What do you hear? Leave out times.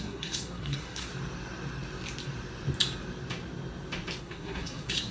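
Hands cracking and peeling the shell of boiled shellfish: scattered crackles and wet squishes.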